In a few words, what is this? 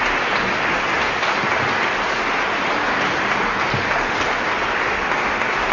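applause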